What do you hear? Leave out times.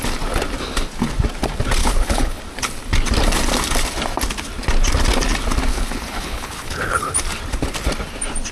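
Mountain bike descending a rough dirt trail: tyres rolling over rocks and roots, the bike rattling and clattering at every bump, with a steady rumble of wind on the microphone.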